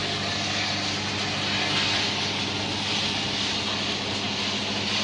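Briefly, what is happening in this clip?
Motor-driven rotary sand sieve running: a steady low hum from its drive under a constant hiss of sand tumbling and falling through the turning wire-mesh drum.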